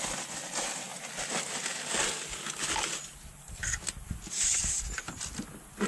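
Scattered light clicks and rustling of food being plated onto paper plates and a glass jar being handled, over a faint hiss; from about halfway a low, uneven rumble on the microphone joins in.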